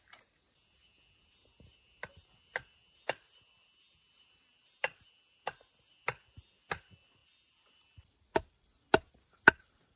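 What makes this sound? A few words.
chopping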